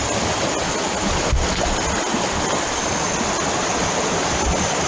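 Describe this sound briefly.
Steady rush of flowing stream water.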